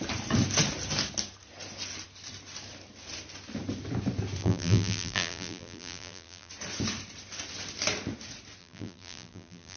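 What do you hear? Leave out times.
Bengal kittens wrestling and scrambling on a wooden floor.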